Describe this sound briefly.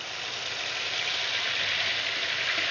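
Semolina, egg and milk batter poured slowly into hot ghee and melted sugar in a wok, sizzling loudly as it hits the fat.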